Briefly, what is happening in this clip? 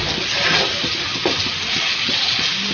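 Potato and pointed gourd pieces sizzling in oil and spices in a kadai while a spatula stirs and scrapes them against the pan, with scattered scrapes over a steady sizzle: the spices are being sautéed before the water goes in.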